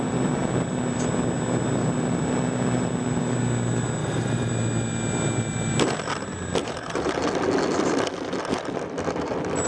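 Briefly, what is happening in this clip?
ParkZone T-28 RC warbird's electric motor and propeller running at a steady pitch, with wind rushing over the wing-mounted camera.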